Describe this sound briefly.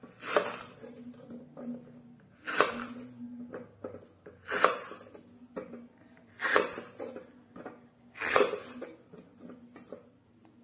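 Kitchen knife chopping through taro stalks onto a wooden cutting board resting on a steel bowl.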